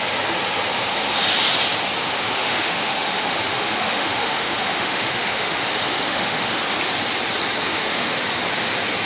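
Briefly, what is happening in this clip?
Shallow rocky mountain stream rushing over stones close by: a steady, unbroken rush of running water.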